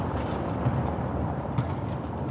Reuterstrasse: Balcony Recordings of Public Actions - Attempt at Ode to Joy in the neighborhood
Sunday, March 22,2020, 6 pm - there was a call to perform "Ode to Joy" together, from the balconies and window, in Corona times. I was curious to hear whether it would happen.
It didn't. Not here at least. The church bells were there, as usual on a Sunday evening. The first bell got nicely mixed with two kids on their way home playing with a basket ball.
One short attempt on an accordion.
In times of closed EU borders, refugees kept outside, in camps, it would be better, as someone suggested, to perform The International, or whatever, but not the European hymn. imho
Recorded on a Sony PCM D100 from my balcony again.